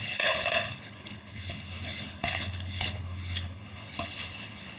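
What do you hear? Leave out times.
A metal spoon and a plate clink and scrape against a glass mixing bowl as chopped onions and spices are tipped in and stirred into urad dal batter for medu vada. There are a few sharp clinks.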